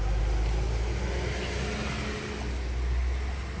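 Low, steady rumble of a motor vehicle engine running, dipping briefly about halfway through.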